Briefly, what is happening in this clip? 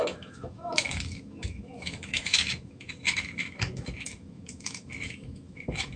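Small 3D-printed plastic parts clicking, rattling and scraping as the jointed head and limbs of a print-in-place reindeer toy are worked loose by hand, straight off the print bed.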